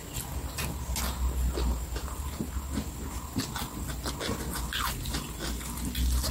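A person chewing a mouthful of rice, with soft wet mouth clicks and smacks at irregular moments. A low steady hum runs underneath.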